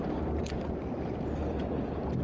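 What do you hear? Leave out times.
Steady rumble of a boat sitting on the open ocean, with wind and water noise. A few sharp clicks come through over it as a fishing rod and reel are handled and line is reeled in.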